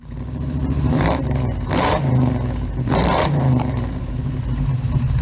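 A car engine revving over a low rumble, with a few sharp surges of the throttle about one, one and a half and three seconds in.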